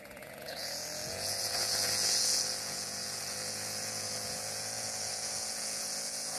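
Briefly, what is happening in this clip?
String trimmer run at full speed to edge the grass along the concrete.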